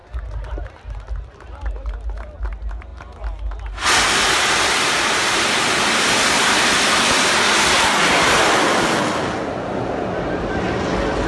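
A bang fai saen, a large black-powder festival rocket, ignites about four seconds in. Its motor cuts in suddenly with a loud, steady rushing roar that holds for about five seconds, then eases somewhat as the rocket climbs away.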